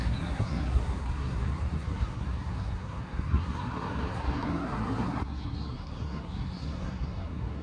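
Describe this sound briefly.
Outdoor ambience of a park path: a steady low wind rumble on the microphone, with faint high bird chirps now and then.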